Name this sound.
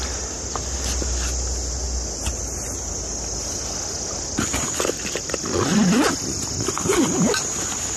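insects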